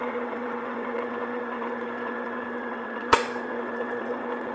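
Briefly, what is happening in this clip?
Electric stand mixer running at a steady speed.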